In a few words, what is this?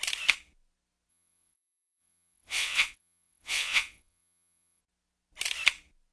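camera shutter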